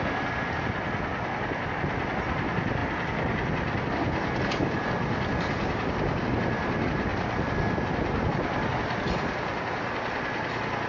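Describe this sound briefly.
Mini tractor engine running steadily.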